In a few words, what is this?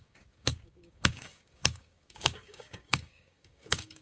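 knocking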